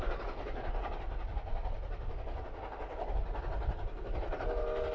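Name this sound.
steam train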